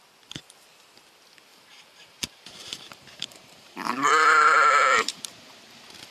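A sheep bleating once, close by: a single loud, wavering bleat lasting just over a second.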